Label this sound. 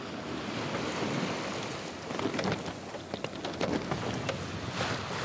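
ocean waves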